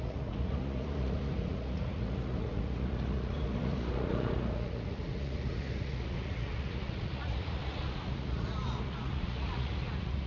The Leas, Folkestone, Regno Unito - GG FolkestoneLeasTerrace 190524-h13-35
May 24th 2019, h 13:35. Standing on Folkestone Leas Terrace, short walking around, then walking east. Binaural recording Soundman OKMII